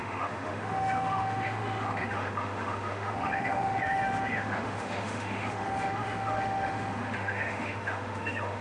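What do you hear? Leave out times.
Inside a moving bus.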